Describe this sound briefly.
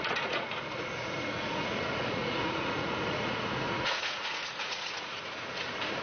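Caterpillar excavator demolishing a house: its engine runs with a steady whine under repeated wood cracking and splintering and debris clattering, with sudden changes a few times where clips are cut together.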